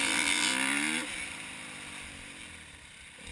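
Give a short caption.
KTM motocross bike engine revving hard and dropping off again and again as the rider throttles, shifts and rolls off through corners and jumps, heard from a camera mounted on the bike, with steady wind hiss over it.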